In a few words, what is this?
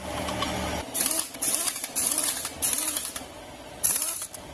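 ratchet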